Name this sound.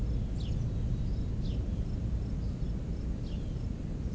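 outdoor ambience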